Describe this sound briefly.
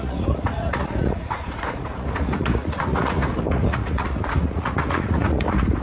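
Indistinct voices in the background over a continuous outdoor rumble.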